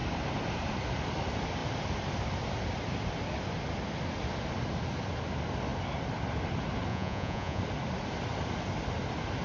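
Ocean surf breaking steadily on a sandy beach, with a low rumble of wind on the microphone.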